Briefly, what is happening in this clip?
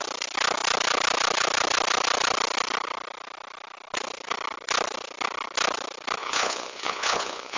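AR-15-style rifle firing.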